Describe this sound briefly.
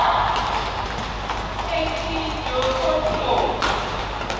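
Badminton racket strikes on a shuttlecock during a rally.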